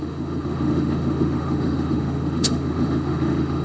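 Steady low rumble of a small waterfall and stream, with one brief faint click about two and a half seconds in.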